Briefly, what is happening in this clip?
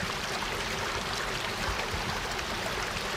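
Steady rushing of river water over rapids and small cascades.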